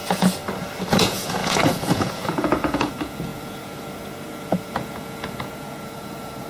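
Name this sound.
paper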